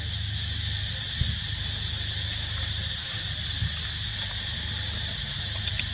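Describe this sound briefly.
Steady, high-pitched drone of a chorus of tropical forest insects.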